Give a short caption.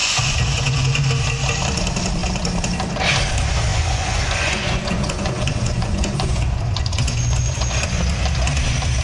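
Mirage Volcano show in full eruption: a loud, continuous deep rumble from its loudspeaker soundtrack and gas flame bursts.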